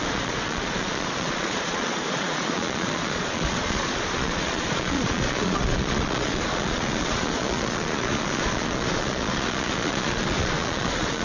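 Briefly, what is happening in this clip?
Whitewater rapids rushing steadily, heard close up from a kayak in the current, with occasional low gusts of wind buffeting the microphone.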